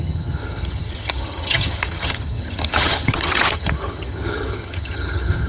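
Dry grass and leaf litter rustling and crackling as a hand and snake hook push into it, in two short bursts about one and a half seconds in and from about two and a half to three and a half seconds in, the second louder.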